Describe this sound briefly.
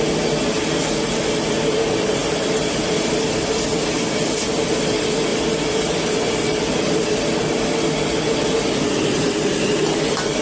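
Steady roar of a commercial wok stove's gas burner, with water boiling hard in the wok. A few faint clinks of the metal ladle and strainer come through over it.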